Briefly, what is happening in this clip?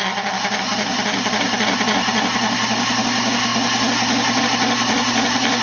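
Metal lathe running with a cutting tool plunging into a spinning metal bar.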